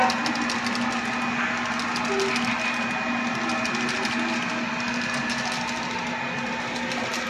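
HO-scale model freight train of covered hopper cars rolling past, the wheels clicking irregularly over rail joints and track work, over a steady hum.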